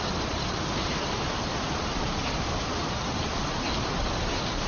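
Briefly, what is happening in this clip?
Steady outdoor nature ambience: an even hiss with light scattered ticks, like rain falling on a surface.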